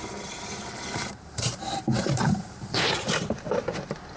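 Handling noise: rubbing and a few light knocks and clicks, the loudest knock about three seconds in.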